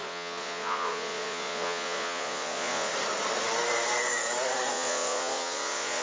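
Several racing go-kart engines buzzing at high revs at once, their pitches wavering up and down, growing louder about two and a half seconds in as the pack comes closer.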